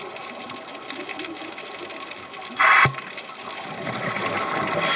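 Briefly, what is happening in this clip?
Scuba diver breathing through a regulator underwater.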